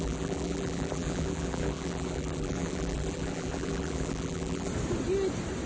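Muddy flash-flood torrent (a mudflow) rushing past in a steady, unbroken rush of water.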